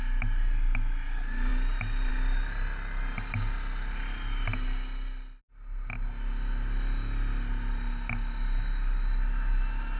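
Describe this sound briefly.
Arctic Cat 550 ATV on rubber track conversions being ridden, its single-cylinder engine running and rising and falling in pitch with the throttle.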